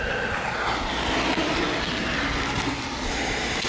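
Painter's tape being peeled slowly off a baseboard and floor seam while the caulk is still wet, a faint steady rasp with a light tick near the end.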